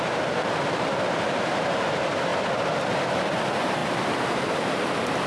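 Steady rush of a fast-flowing rocky creek and its falls, an even unbroken roar.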